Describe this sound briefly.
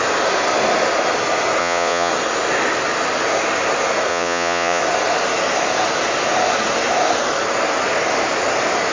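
Handheld hair dryer blowing steadily, drying the coat on a small white craft box.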